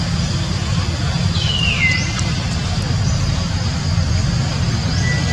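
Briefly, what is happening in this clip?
Outdoor forest ambience: a steady low rumble under a thin, steady high-pitched insect drone.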